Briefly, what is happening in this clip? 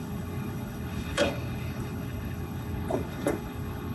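Metal kitchen utensils clinking against cookware: a single clink, two lighter ones.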